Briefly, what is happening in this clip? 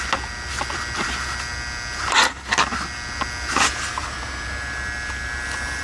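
A few sharp clicks and knocks of handling.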